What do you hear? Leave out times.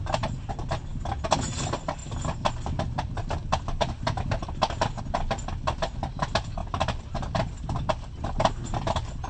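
A pair of carriage horses walking on a paved road, their hooves making a steady, overlapping clip-clop. Under it runs a low, steady rumble.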